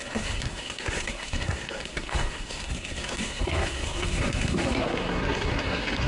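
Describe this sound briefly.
Mountain bike riding down a rough dirt singletrack: knobby tyres rolling over dirt, roots and rocks, with the bike rattling and an uneven rumble that swells and dips, and occasional sharp knocks.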